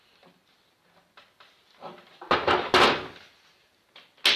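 CMT7E plunge router being handled and set down on a workbench, not running: quiet at first, then two loud knocks about two and a half and three seconds in, and another near the end.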